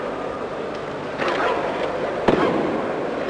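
Arena crowd murmur with sudden sharp sounds from the movements of a karate team performing a kata in unison: a burst just under one and a half seconds in and a louder crack just before two and a half seconds in.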